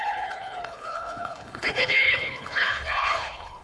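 Children's voices shouting long, drawn-out calls, with a loud group shout about two seconds in.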